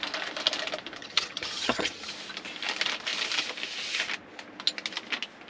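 Clear plastic packaging crinkling and crackling as a part is pulled out of it, irregular and dense for about four and a half seconds, then thinning to scattered clicks.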